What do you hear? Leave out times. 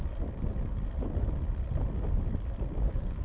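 Wind buffeting the microphone of a bicycle-mounted camera while riding, a steady low rumble.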